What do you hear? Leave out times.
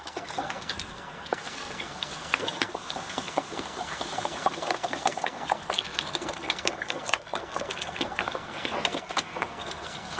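Malt grain poured from a plastic jug into hot water in a cool-box mash tun and stirred in with a paddle: a continuous wet rustling and splashing with many small knocks and scrapes, the dough-in stage of an all-grain beer mash.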